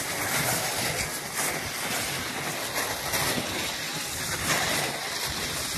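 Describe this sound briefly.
Wind blowing across the microphone: a steady rushing noise with uneven low gusts.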